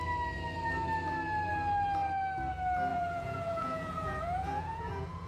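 Ambulance siren wailing: one long tone sliding slowly down for about four and a half seconds, then rising again, over a steady rumble of road traffic.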